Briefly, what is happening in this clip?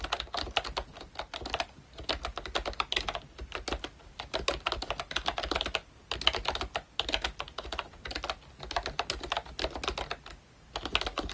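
Fast typing on a ROYCHE Disney Mickey Mouse retro membrane keyboard with round typewriter-style keycaps.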